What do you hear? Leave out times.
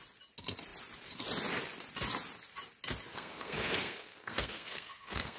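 A hoe chopping into and scraping through dry, stony soil in irregular strokes, with dry vegetation rustling.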